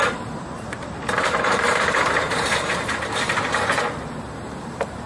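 A cordless drill driving the Crawler scaffold mover's gear-reduction drive. The trigger is blipped twice briefly, then the drill runs for about three seconds with a dense, rapid mechanical rattle, followed by a single click near the end.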